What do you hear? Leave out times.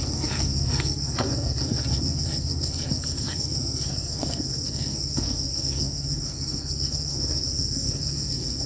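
Steady high-pitched chorus of insects shrilling.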